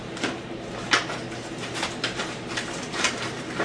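Mail packaging being opened by hand: a padded envelope and its paper and plastic wrapping rustling and crinkling in short, irregular crackles.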